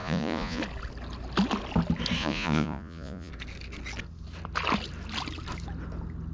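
A few sharp knocks and a splash as a small dogfish is handled and thrown back into the sea from a wooden boat, over a low steady hum.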